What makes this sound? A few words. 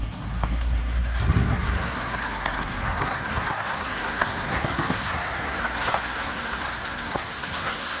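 SUV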